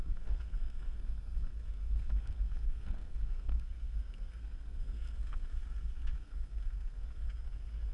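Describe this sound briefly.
Heavy wind rumble on the microphone of a bicycle riding along a rough grassy field track, with irregular knocks and rattles as the bike jolts over the bumps.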